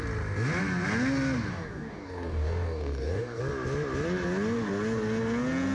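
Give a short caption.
Ski-Doo Summit 850 snowmobile's two-stroke engine being revved hard and let off again and again while it is ridden through deep powder.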